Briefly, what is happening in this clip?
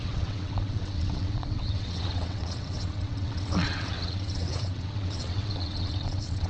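Wind buffeting the microphone over small waves lapping on a shell beach: a steady rushing noise with a heavy low rumble.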